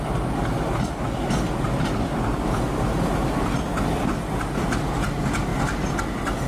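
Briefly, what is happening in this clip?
WDM-3D diesel-electric locomotive, with an ALCO 16-cylinder 251 engine, approaching and passing with a passenger train, growing steadily louder.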